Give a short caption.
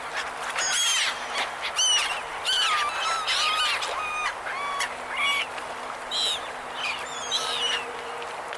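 A flock of seagulls calling, many overlapping squawks and cries in a dense chorus.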